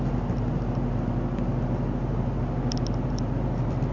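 Steady low background hum with a few faint clicks about three seconds in.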